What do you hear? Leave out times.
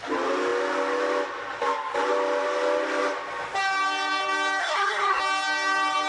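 A steam locomotive hauling a passenger train approaches, its running noise growing steadily louder.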